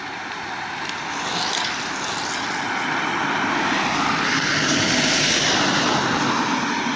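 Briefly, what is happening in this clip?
Ambulance van driving past behind the race riders.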